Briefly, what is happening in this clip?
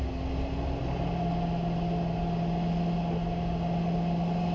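Race car engine heard from inside the caged cockpit under hard acceleration, its pitch repeatedly climbing, dropping and climbing again through gear changes and lifts, over a steady rush of road and wind noise.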